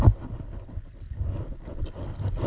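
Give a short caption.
Sea water sloshing and splashing around the legs of a person wading waist-deep, in irregular surges with each stride, heard from just above the water surface.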